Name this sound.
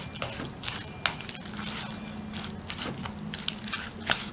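deep frying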